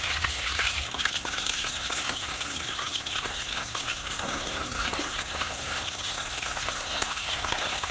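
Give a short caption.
Snakehead fish pieces deep-frying in hot oil in a wok.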